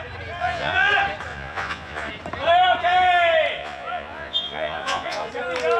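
Field hockey players shouting calls to one another across the pitch, with one long, loud call about three seconds in, and a few sharp clicks of sticks striking the ball.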